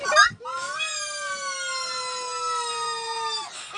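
A long wailing cry, held for about three seconds and slowly falling in pitch, after a couple of short wavering yelps at the start. The audio has the pitch-shifted sound of a 'G Major' edit.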